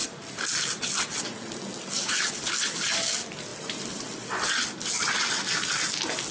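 A thin stream of water splashing and spattering as a husky snaps and bites at it, in irregular bursts of splashing.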